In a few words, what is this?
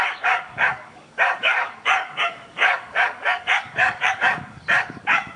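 dog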